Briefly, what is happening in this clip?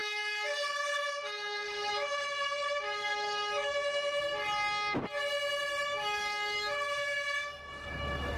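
Emergency vehicle sirens: a slow wailing siren rises and falls over a stepped hi-lo siren.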